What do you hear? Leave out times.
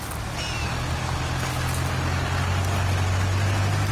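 Motor vehicles passing on a road, one after another.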